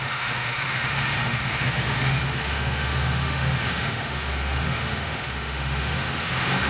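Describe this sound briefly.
V8 engine of a 1957 GMC 100 pickup, long left sitting, starting on fuel poured into the carburetor bowl.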